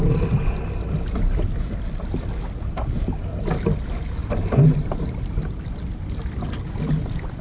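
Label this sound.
wind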